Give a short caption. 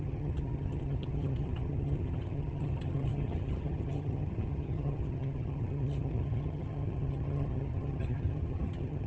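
Passenger train running along the line: a steady low rumble of wheels on rails and the moving carriage, heard through the carriage window.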